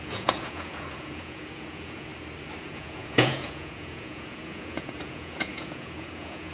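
Metal transmission parts clinking and clicking as clutch-pack components of a Nissan RE4R01A automatic transmission are fitted into its aluminium case, with one loud knock about three seconds in as a part is set down or seated. A steady hum runs underneath.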